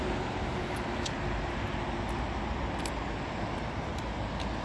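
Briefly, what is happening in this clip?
Road traffic on a wide city street.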